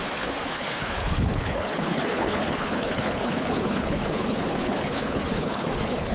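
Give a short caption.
A river in flood rushing steadily.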